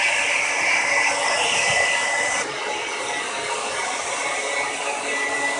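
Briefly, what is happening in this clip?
Handheld hair dryer blowing steadily on a dog's coat, with a thin steady whine over the rush of air.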